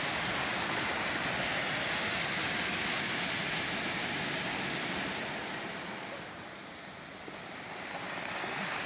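Sea surf breaking over rocks and a pebble shore, a steady rushing wash that eases a little about six and a half seconds in.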